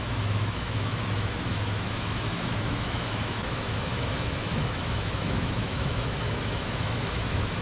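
Steady rushing noise of running water and aeration at live-fish tanks, over a continuous low pump hum, with no distinct events.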